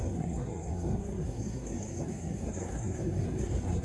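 Indistinct crowd chatter over a steady low rumble.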